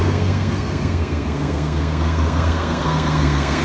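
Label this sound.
bus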